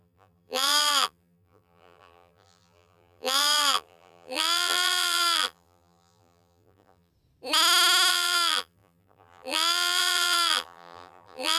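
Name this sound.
bleat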